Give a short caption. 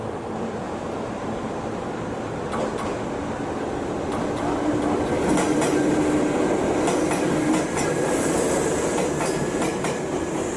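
Electric commuter train running past on the adjacent track, its wheels clacking over the rail joints with a few brief squeals.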